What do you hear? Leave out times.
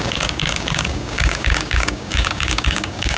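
Redragon Rudra mechanical keyboard with clicky Kailh Box White switches, tape-modded, foam-dampened and with lubed stabilizers, typed on fast and steadily. Each keystroke gives a crisp click.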